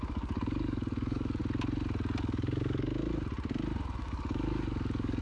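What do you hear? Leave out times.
Dirt bike engine running under way on rough singletrack, its note rising and falling continually with the throttle.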